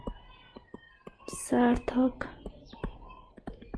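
Light, irregular taps and clicks of a stylus writing on a tablet screen, with a few softly spoken words about halfway through.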